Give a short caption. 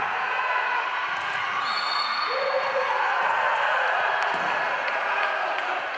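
Indoor futsal match: many voices calling and shouting from the crowd and players, over the thuds and bounces of the ball on the hardwood court, echoing in a large hall.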